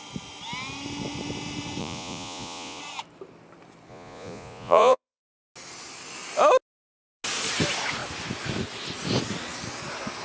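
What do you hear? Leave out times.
Cordless drill running as the bit bores into a lithium-ion pouch cell.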